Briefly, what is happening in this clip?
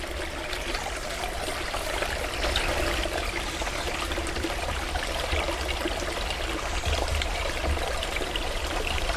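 Small rocky stream running and trickling over stones: a steady water sound, with an uneven low rumble underneath.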